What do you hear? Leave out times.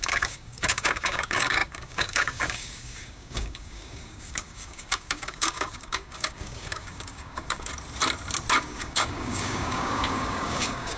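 Stamped sheet-metal heat shield being wiggled and bent out of place under a truck, with many irregular metallic clanks, clicks and rattles.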